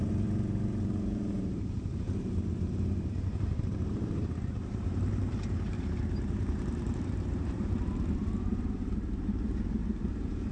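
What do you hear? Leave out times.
ATV engine under way.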